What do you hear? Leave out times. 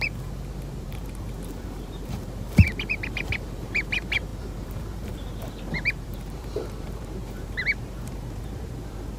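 Ducklings peeping softly now and then, short high peeps often in quick runs of two to four.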